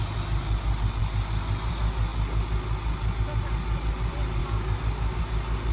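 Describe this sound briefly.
A motor vehicle's engine running steadily, a loud, low rumble with a fast flutter to it, as picked up by a phone camera.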